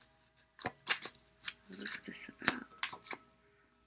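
A tarot deck being shuffled by hand: a quick run of papery card slaps and rustles, starting about a second in and stopping near the three-second mark.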